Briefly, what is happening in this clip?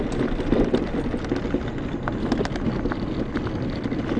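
A moving scooter's tyres rolling over rough asphalt, with wind rushing on the microphone and many small rattles and clicks from the bumpy surface.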